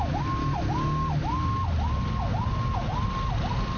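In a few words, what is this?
siren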